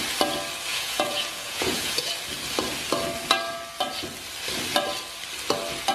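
Slotted metal spatula scraping and knocking against a thin metal wok during stir-frying, about twice a second, the wok ringing briefly after many strokes, over the steady sizzle of egg and chili frying in oil.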